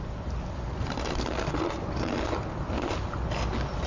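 Corn chips loaded with cheese dip being bitten and chewed: a rapid, irregular run of crisp crunches.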